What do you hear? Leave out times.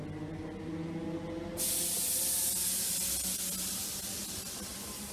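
Z6400 electric multiple unit running past close by, its traction motors giving several whining tones that slowly fall in pitch.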